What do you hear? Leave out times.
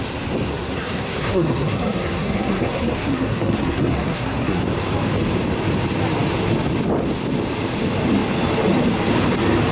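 A moving passenger train heard from an open carriage window.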